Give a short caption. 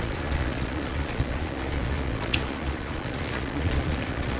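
Steady rain falling, with many small drop ticks over a low, fluctuating rumble.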